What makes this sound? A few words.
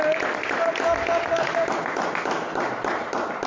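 applause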